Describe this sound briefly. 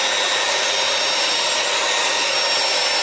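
Electric rotary polisher running steadily, its pad working over a floor tile to polish out scratches. An even motor whine with several steady tones over a rubbing hiss, unchanging throughout.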